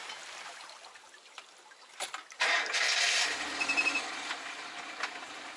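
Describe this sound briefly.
Four-wheel-drive car driving along a rough dirt track, heard from low beside a wheel: tyre and road noise with the engine running low underneath. The noise fades for a moment.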